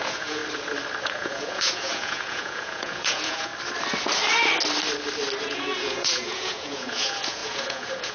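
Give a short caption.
Plastic snaps on a cloth diaper cover being worked by hand to the largest setting.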